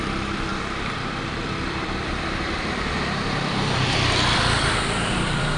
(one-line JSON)
{"title": "Tuban, Daren Township, Taitung County - In aboriginal tribal streets", "date": "2018-04-13 14:31:00", "description": "In aboriginal tribal streets, Bird cry, traffic sound, Air conditioning sound\nBinaural recordings, Sony PCM D100+ Soundman OKM II", "latitude": "22.46", "longitude": "120.89", "altitude": "156", "timezone": "Asia/Taipei"}